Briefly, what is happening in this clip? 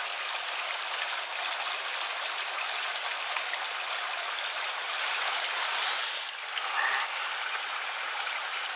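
Mountain stream rushing steadily over rocks.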